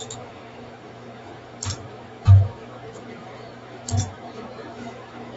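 A few separate computer mouse clicks in near quiet, with a louder dull thump about two seconds in.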